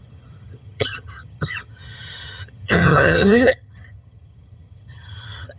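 A woman coughing hard after a harsh bong hit, her chest sick with bronchitis: two short sharp coughs about a second in, a breath, then a loud rasping cough about three seconds in, another breath and a further loud cough at the very end.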